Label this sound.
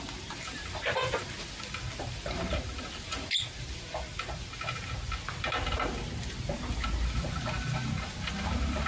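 lovebird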